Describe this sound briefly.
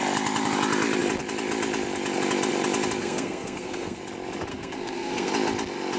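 Chainsaw cutting up the branches of a felled tree. It runs at high revs for most of the time and drops toward idle and revs back up a few times.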